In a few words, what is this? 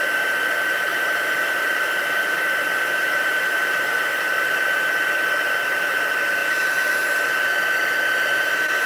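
heat gun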